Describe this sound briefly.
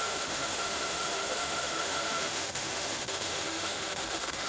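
Steady helicopter engine and rotor noise, with high steady whining tones over a constant rushing din.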